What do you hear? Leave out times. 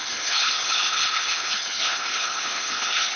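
Circular saw mounted upside down under a homemade work table, used as a table saw, ripping wooden boards into thin strips. Its whine holds steady through the cuts.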